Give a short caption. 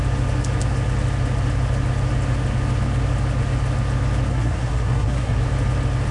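Steady low hum with an even hiss behind it, unchanging throughout.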